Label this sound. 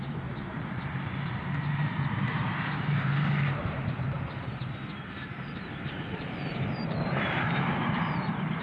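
engine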